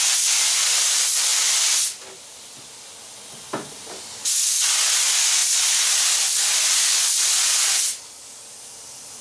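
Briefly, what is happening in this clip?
Compressed-air spray gun spraying contact glue.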